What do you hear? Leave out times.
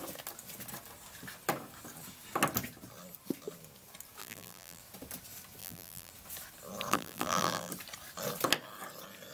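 Young puppies growling in play, in two spells.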